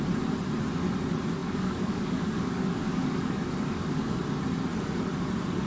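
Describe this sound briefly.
A steady, unchanging low mechanical drone.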